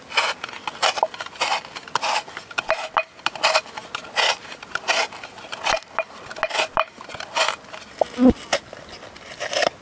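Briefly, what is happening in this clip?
A raw potato on a wooden skewer being turned through a homemade wooden spiral cutter: irregular crisp scraping as it is cut into a spiral, broken by sharp clicks of wood on wood.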